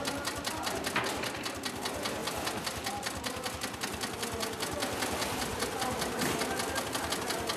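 Sailmaster 366-76-12 heavy-duty industrial zigzag sewing machine running steadily, a rapid, even clatter of needle strokes as fabric is fed through.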